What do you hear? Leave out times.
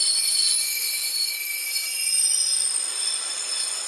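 JNR KiHa 40-series diesel railcars (KiHa 40 and KiHa 47) rolling past on the rails.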